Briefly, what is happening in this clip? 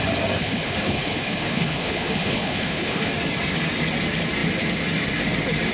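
Steam locomotive B 5112 standing with steam hissing steadily, an even, unbroken hiss.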